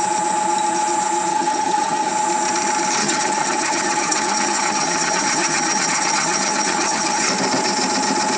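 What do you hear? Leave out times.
Metal lathe running steadily with a whine while a cutting tool turns away a copper sleeve pressed over a steel core.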